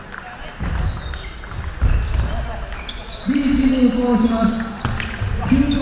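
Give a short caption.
Table tennis rally: the celluloid ball clicking off the bats and bouncing on the table in a long exchange, the defensive player chopping it back again and again.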